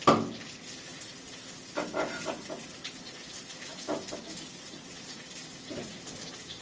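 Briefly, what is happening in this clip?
Steady sizzling of food frying in a pan, with a chef's knife chopping greens on a cutting board: about seven separate, irregularly spaced knocks.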